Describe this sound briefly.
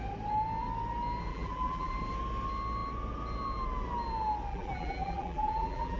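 Ambulance siren wailing.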